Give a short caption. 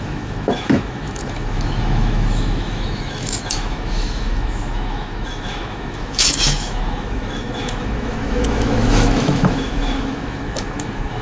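Sharp snaps and clicks of small cutting pliers biting into an iPhone charger's circuit board, with small metal parts clinking.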